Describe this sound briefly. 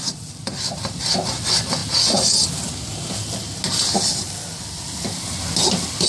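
Metal spatula scraping and knocking against a metal pan in quick, irregular strokes. It is stirring a thick, crumbly coconut burfi mixture of grated fresh coconut and condensed milk that is being roasted dry, until it starts to leave the sides of the pan.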